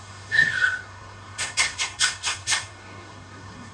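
African grey parrot giving a brief falling whistle, then a rapid run of six sharp clicks, about five a second.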